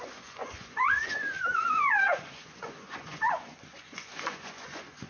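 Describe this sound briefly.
Golden retriever whimpering.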